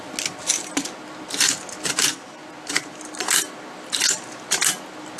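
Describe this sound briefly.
Plastic clicks from a Kuru Kuru Janken candy toy as its hand-shaped top is turned round by finger: about twenty sharp, irregular clicks.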